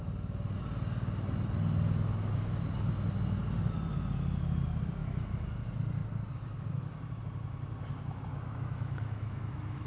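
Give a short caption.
Triumph Bonneville T100's parallel-twin engine running as the bike is ridden, heard from the rider's seat.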